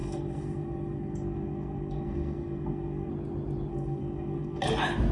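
A steady low hum made of several fixed tones, with a sharp knock near the end followed by a brief rustle.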